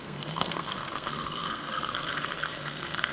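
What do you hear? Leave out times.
Milk poured from a saucepan into a glass onto chocolate powder: a light tap.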